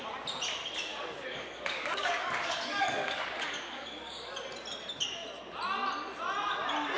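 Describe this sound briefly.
A basketball bouncing on a gym's hardwood court during a live game, with indistinct shouts from players and spectators echoing in the hall.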